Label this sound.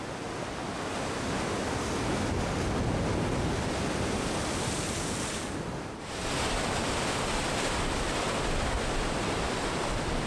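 ocean waves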